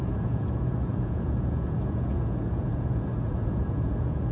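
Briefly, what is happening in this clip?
Steady cabin noise of an Embraer 195 airliner in flight, heard from a window seat beside the engine: a loud, even low drone of the turbofan engines and airflow.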